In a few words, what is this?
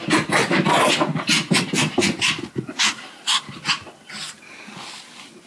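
dog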